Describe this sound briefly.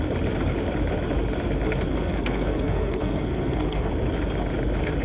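Steady rushing of floodwater and rain pouring through a city street.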